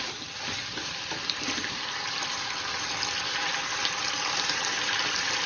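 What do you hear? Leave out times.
Pork and green pepper strips sizzling in a frying pan as they are stir-fried with chopsticks, with many small clicks of the chopsticks against the pan.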